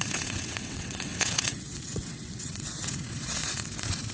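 Campfire crackling with green onions sizzling on the grill, scattered sharp pops and crackles over a steady hiss.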